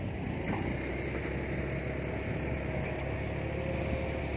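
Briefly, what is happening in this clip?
John Deere 5310 tractor's three-cylinder diesel engine running under load as it pushes soil with a front dozer blade, with a higher whine over it that shifts in pitch.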